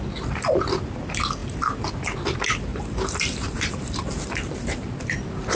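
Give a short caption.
Close-miked chewing of a mouthful of rice and fish curry.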